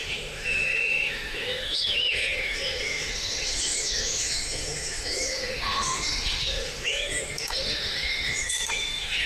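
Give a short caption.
Birds chirping and singing in a dense chorus, many quick overlapping calls and trills, with a lower-pitched call repeating over and over beneath them.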